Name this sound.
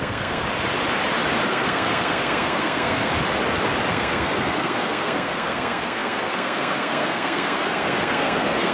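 ocean waves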